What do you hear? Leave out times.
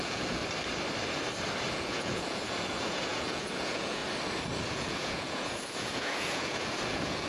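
Screw-on gas canister camping stove burning at full flame under a titanium mug of water: a steady rushing hiss that holds level throughout.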